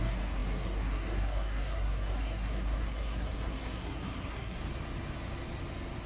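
Mercedes-Benz coach's diesel engine running as the bus pulls slowly away. It is a low rumble that fades gradually over the last few seconds.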